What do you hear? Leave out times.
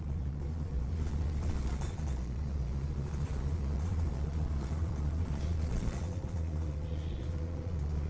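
Scania N230UD double-decker bus on the move, heard from inside the lower deck: the five-cylinder diesel engine and the road noise make a steady low rumble, with scattered rattles and clicks from the body and fittings.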